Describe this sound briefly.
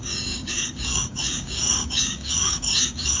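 Hatchet blade being sharpened on a wet whetstone.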